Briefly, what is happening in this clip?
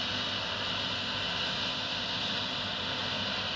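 John Deere S690i tracked combine harvesting wheat at close range: a steady, loud drone of engine and threshing machinery with a high whine.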